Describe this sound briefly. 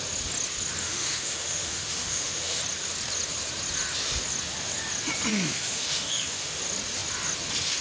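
Insects chirring steadily and faintly as a thin, even high tone over quiet field ambience.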